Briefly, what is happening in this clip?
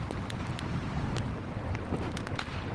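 Wood campfire crackling.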